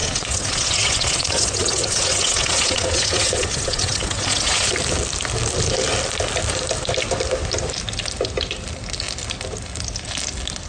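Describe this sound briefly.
Potato-and-onion pakoras deep-frying in hot oil in an iron kadai.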